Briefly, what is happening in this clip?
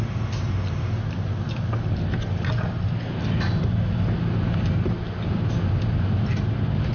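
A steady low hum, with short clinks of chopsticks and spoons against ceramic bowls now and then.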